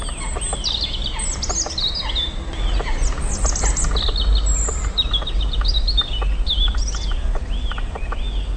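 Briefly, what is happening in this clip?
Several songbirds singing in a woodland in spring, phrases overlapping, some with quick runs of repeated rising-and-falling notes. Underneath is a steady low rumble with scattered faint clicks.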